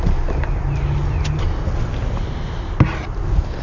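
A gloved hand working into dry peat moss in a plastic bin: a soft rustle with a few sharp knocks, the loudest about three seconds in, over a steady low rumble.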